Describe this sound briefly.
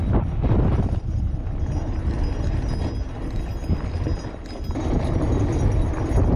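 A steel gravel bike on wide 650b Maxxis tyres descending a rough, rocky dirt road: tyres crunching over loose stones while the bike rattles with a constant stream of small knocks and clatters, under a loud low rumble.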